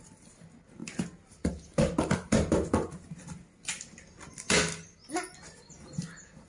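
Hands handling a cardboard carton: a run of short knocks and rustles on the cardboard, with one sharper, louder knock about four and a half seconds in.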